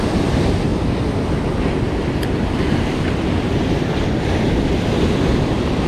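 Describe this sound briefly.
Heavy surf breaking and washing over rocks in a steady rush, with wind buffeting the microphone.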